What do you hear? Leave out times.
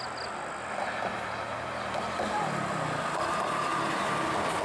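Mercedes-Benz OH 1626 coach driving along a highway toward the camera, its engine and tyre noise growing steadily louder as it approaches.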